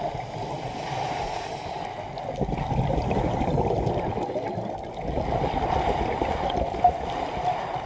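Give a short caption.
Muffled underwater rushing and gurgling of water, heard through an underwater camera.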